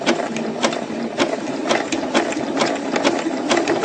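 Domestic sewing machine running steadily, stitching a one-step buttonhole with its automatic buttonhole foot, with sharp clicks about twice a second over the steady whir of the needle.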